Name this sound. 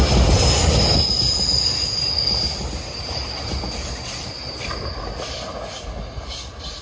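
train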